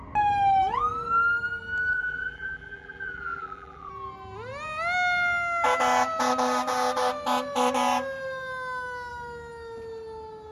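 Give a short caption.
Fire engine siren wailing, rising and falling in pitch.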